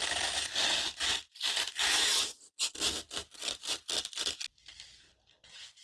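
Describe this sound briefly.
Garden foam block being cut, giving a dry, staticky rasp full of fine crackles.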